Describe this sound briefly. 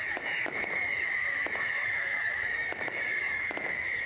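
A fireworks display going off: a dense, irregular run of bangs and crackles over a steady high hiss that never stops.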